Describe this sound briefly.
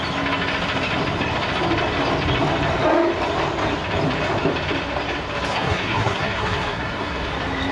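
Diesel engines of a Caterpillar 385C excavator and 773E dump trucks running steadily, with broken rock clattering into a truck's steel dump body as the bucket unloads.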